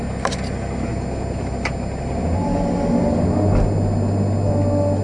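Caterpillar 385C excavator's diesel engine and hydraulics running, heard inside the cab, with two sharp clicks in the first two seconds. From about two and a half seconds in it gets louder as the machine works harder, and a steady whine comes in.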